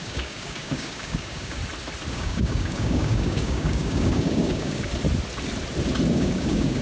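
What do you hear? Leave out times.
Steady rain falling and dripping off a house's roof edge and eaves.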